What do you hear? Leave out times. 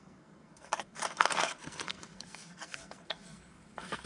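Rustling and crinkling handling noise with scattered small clicks and knocks, in bursts.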